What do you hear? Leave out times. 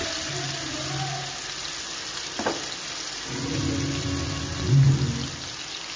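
Masala-marinated seer fish (vanjaram) pieces shallow-frying in oil in a nonstick pan, a faint, steady sizzle.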